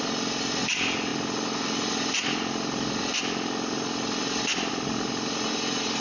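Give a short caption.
Micro-particle high-pressure essence injection machine at work.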